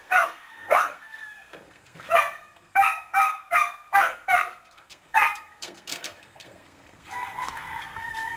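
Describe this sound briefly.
Chickens calling.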